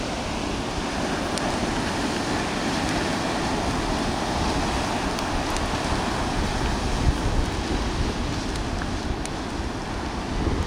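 Ocean surf washing onto the beach, with wind buffeting the microphone in a steady low rumble.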